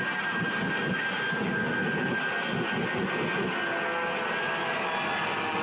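Jet truck's jet engines running at high power with the afterburners lit: a loud, steady rushing blast with a high whine that sags slightly in pitch.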